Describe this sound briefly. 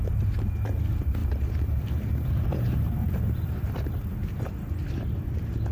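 Wind buffeting a phone's microphone, giving a steady low rumble, with scattered light taps of footsteps from someone walking.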